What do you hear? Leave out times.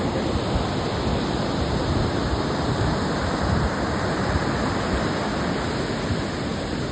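Surf from a rough sea breaking and washing up the shore as a steady rush of noise, with wind rumbling on the microphone.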